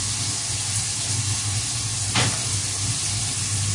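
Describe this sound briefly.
Mushrooms frying in a pan, a steady sizzle, with a low steady hum underneath. A few sharp taps of a knife on a cutting board come through.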